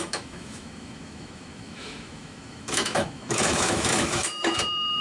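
Antique brass National Cash Register Model 542 ringing up an entry: two sharp key clicks at the start, then a rattling mechanical whirr as the side crank is turned about three seconds in. The register's bell rings near the end and holds a steady tone.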